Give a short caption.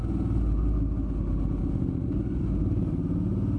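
Suzuki V-Strom 650's V-twin engine pulling on the move: its pitch climbs, drops and climbs again through gear changes.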